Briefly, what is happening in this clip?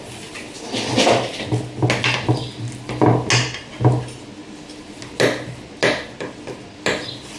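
Knife slicing through rows of phyllo-pastry baklava rolls in a metal baking tray: a string of irregular crackling cuts through the layered pastry, with the blade knocking and scraping on the tray.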